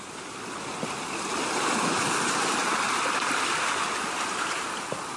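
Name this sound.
ocean waves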